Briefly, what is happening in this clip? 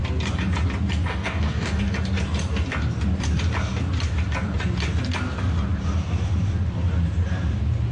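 Steel lifting chain and workshop crane rattling and clicking rapidly as a heavy backhoe gearbox hanging from them is lowered and handled, over a steady low hum.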